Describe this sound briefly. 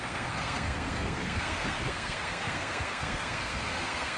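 Heavy rain pouring down in a nor'wester (kalbaisakhi) storm, a dense steady hiss.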